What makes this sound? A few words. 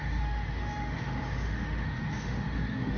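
room hum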